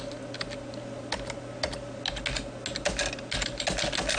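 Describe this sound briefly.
Computer keyboard being typed on, a short sentence.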